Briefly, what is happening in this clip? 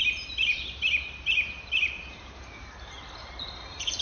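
Several small songbirds chirping and singing in turn.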